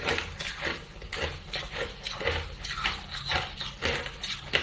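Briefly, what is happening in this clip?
A person biting and chewing a block of frosty, craggy ice frozen in a flower-shaped mould: a fast, continuous run of crisp crunches, with louder bites now and then.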